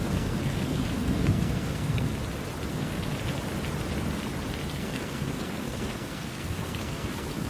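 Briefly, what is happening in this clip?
Steady rain drumming on a corrugated metal house roof.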